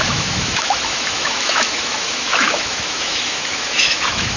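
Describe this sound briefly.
Shallow stream water running steadily over rocks, with occasional short splashes and knocks as someone wades and reaches into the water.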